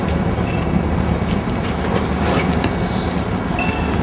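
Steady low background rumble of outdoor ambience, with scattered small clicks and one sharp click a little before three seconds in.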